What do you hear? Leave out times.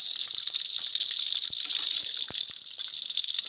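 Cubes of already-fried yellow tofu being refried in hot oil.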